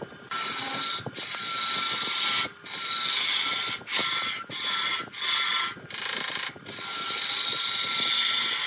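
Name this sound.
wood lathe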